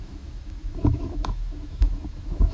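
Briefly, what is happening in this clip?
Handling noise from a handheld camera: low rumbles and knocks as it is moved, with a few sharp clicks.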